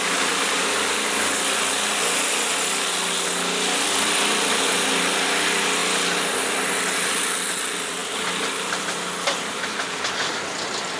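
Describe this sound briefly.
Freight train of open wagons rolling past at close range, its steel wheels clicking and clattering over the rail joints.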